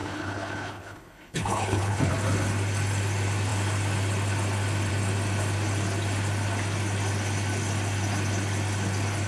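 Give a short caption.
Beko WMY 71483 LMB2 washing machine running in its rinse program.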